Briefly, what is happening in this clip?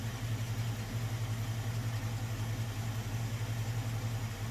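Pontiac 326 V8 with a four-barrel carburettor idling steadily.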